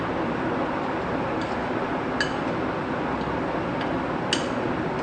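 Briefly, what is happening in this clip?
Metal spoon clinking against a glass bowl while stirring dry crushed biscuit powder.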